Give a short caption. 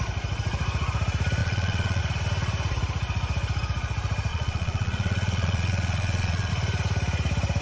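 Honda H'ness CB350's air-cooled single-cylinder engine thumping along at low speed on a rough dirt trail.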